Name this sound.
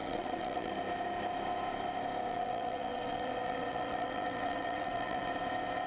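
race car engine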